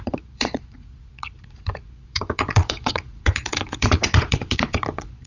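Typing on a computer keyboard: a few scattered keystrokes, then a quick run of keys from about two and a half seconds in as an email address is entered.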